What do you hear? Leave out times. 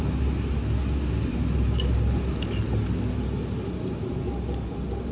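Electric pedestal fan's airflow on the microphone.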